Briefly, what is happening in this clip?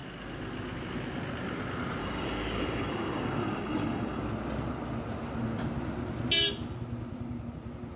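Engine and road noise of a vehicle being driven, steady throughout.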